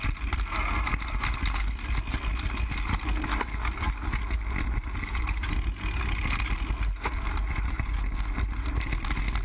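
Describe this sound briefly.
Wind buffeting the action camera's microphone in a steady low rumble, mixed with the noise of a mountain bike rolling over a dirt singletrack trail.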